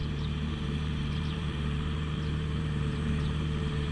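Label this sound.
tractor engine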